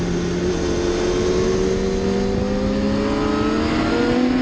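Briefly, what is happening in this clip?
Sport motorcycle engine heard from an onboard camera, pulling hard with revs rising steadily.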